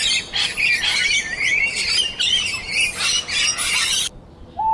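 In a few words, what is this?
birds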